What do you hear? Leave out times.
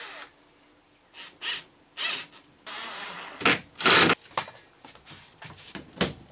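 Cordless drill-driver running in two short bursts, driving screws into a plastic RV cabinet door latch. A string of sharp knocks and clicks follows as the door and latch are handled.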